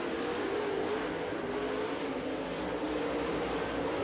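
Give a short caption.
Super late model dirt-track race car's V8 engine running at speed on the track, its note rising and falling steadily.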